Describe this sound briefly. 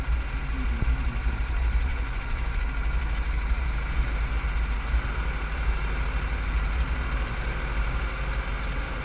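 Go-kart engines running at low speed as a line of karts rolls slowly round the track, heard over a heavy low rumble of wind and vibration on the kart-mounted camera.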